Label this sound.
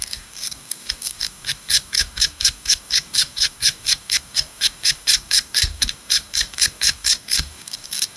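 velcro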